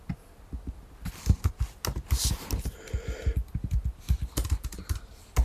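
Typing on a computer keyboard: irregular key clicks, starting about a second in.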